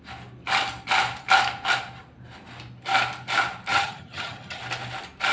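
Crisp fried potato chips tossed and shaken in a ceramic bowl to coat them with chilli powder, giving a dry, crunchy rattle. The shakes come about two or three half a second in two runs, with a short pause between them.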